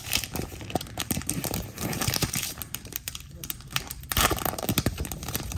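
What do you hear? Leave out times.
Foil wrapper of a 2022 Select Football trading-card pack being torn open by hand, crinkling and ripping in quick, irregular crackles.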